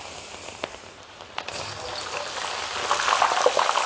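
Masala-coated okra deep-frying in hot oil: a steady sizzle with scattered pops. It grows louder and busier about three seconds in, as the okra is stirred and lifted with a slotted spoon.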